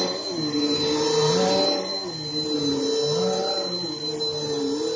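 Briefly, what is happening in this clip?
Bissell PowerForce Helix upright vacuum cleaner running on carpet.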